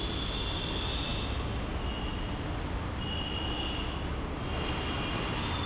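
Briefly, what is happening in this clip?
Road traffic noise with the heavy, steady rumble of wind and riding on a bike-mounted action camera.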